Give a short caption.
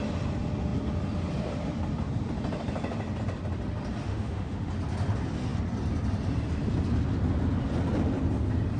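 A Union Pacific intermodal freight train approaches and passes.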